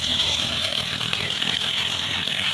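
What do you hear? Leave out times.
Mahindra B275 DI diesel tractor engine running steadily under load while it pulls a cultivator through wet paddy mud. A steady high hiss lies over the engine throughout.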